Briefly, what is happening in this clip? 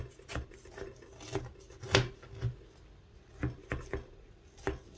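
A knife sawing through the crisp, crumbly streusel topping of an apple crumble cake.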